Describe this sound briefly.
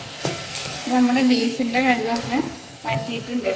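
A metal spoon scraping and stirring cooked beef out of a stainless steel pressure cooker pot, giving squeaky scraping tones over a sizzle of frying.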